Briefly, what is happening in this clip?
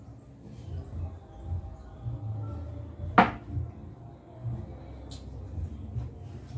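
Objects knocked and set down on a wooden tabletop.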